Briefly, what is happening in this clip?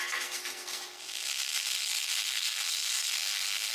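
Wire-feed arc welding steel in four runs.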